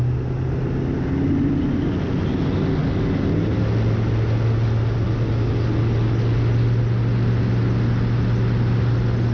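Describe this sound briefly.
Outboard motor of a Vexus AVX 1880 bass boat running under way, with a rushing hiss over the engine note.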